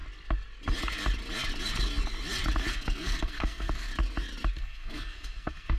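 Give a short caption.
Enduro dirt bike engine running and revving as it is ridden over a muddy, rutted trail, with constant clattering and knocks from the bumps and wind rumble on the microphone.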